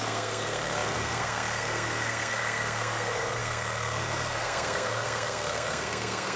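Cordless reciprocating saw running continuously as it cuts through a doubled wooden wall plate, a steady hum under the rasp of the blade in the wood.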